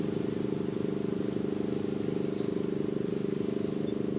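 A steady engine hum idling with an even pulse and no change in pitch, plus a brief faint high chirp about halfway through.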